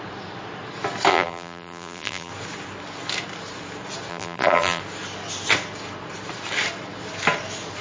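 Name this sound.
kitchen tray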